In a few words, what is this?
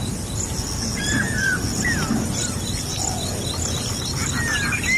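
bird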